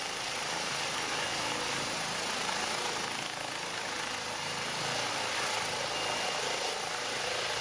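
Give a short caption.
Rescue helicopter's turbine and rotor running.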